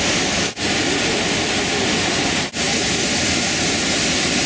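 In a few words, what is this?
waterfall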